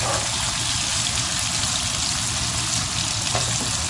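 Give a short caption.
Sliced onions frying with whole spices in hot oil in an aluminium kadhai on high heat.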